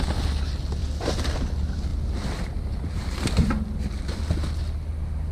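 Rustling and a few sharp knocks of goods being handled while rummaging through trash, over a steady low rumble.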